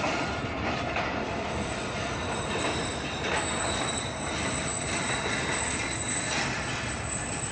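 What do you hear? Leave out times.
Pakistan Railways passenger coaches of an arriving express rolling slowly past, wheels clicking over the rail joints.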